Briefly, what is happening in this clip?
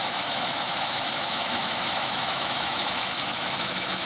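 John Deere tractor's diesel engine running steadily while it drives a front-mounted paddy reaper through the field.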